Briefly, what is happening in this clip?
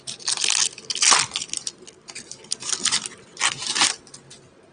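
Shiny foil wrapper of a Panini Mosaic basketball card pack being torn open and crinkled by hand.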